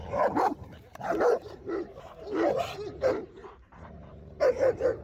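A large dog barking repeatedly in short runs of one to three barks, with a lull of about a second before a last pair of barks near the end.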